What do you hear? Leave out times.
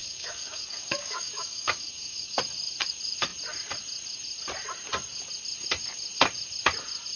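Insects trilling steadily in a high, pulsing chorus.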